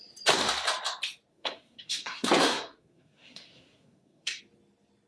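Peel-and-stick floor tiles being set down and slid into place on the floor: a series of short slapping and sliding strokes, the loudest about halfway through, then a single brief swish near the end.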